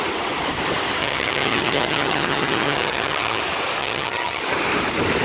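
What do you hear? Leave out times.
Rough sea surf: waves breaking and washing in with foam, with wind buffeting the microphone.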